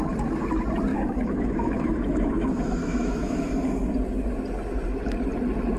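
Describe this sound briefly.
Underwater sound from a submerged microphone.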